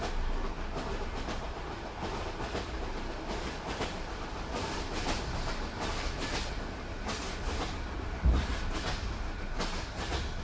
Train leavung from Sofia to the seaside. recorded with zoom h1
Sofia, Bulgaria